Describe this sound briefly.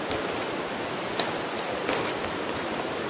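Football trading cards being handled and shuffled by hand: a few short flicks and rustles of card stock over a steady hiss.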